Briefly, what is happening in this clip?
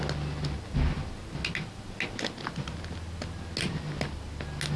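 Metal hook pick clicking and scraping against the pins inside a brass padlock's keyway while a tension wrench holds the plug: irregular sharp clicks, some in quick clusters, as the lock is picked.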